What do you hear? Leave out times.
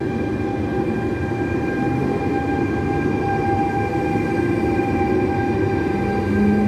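Trenitalia E.464 electric locomotive running, its motors giving a steady multi-tone whine.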